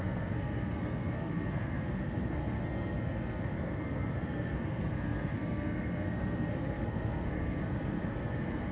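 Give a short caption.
Steady cabin roar inside a Boeing 737 MAX 8 climbing after takeoff: its CFM LEAP-1B turbofan engines and the airflow, heard from a window seat over the wing. The roar holds even throughout, with a few faint steady tones in it.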